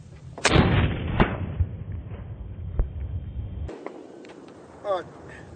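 A single shot from a .30-06 Mauser bolt-action rifle about half a second in. It is followed by a long rolling echo, with a second sharp crack inside it about a second after the shot, and the echo dies away roughly three seconds later.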